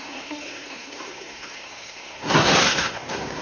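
Water running steadily from a shower, with a loud rushing surge about two seconds in that fades over the next second.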